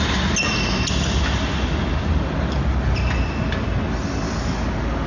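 A badminton racket strikes the shuttlecock once, with a sharp crack right at the start, followed by a few short, high squeaks of court shoes on the hall floor, over a steady low hum.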